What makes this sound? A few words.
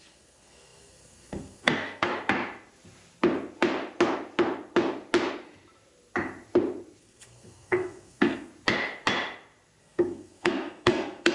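sand rammer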